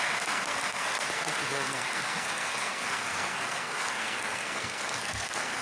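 A seated audience applauding steadily, the clapping slowly easing off.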